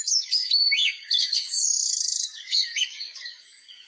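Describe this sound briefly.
Birds singing.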